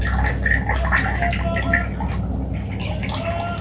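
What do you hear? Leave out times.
Whisky pouring in a thin stream from a bottle's metal pour spout into a stainless steel jigger.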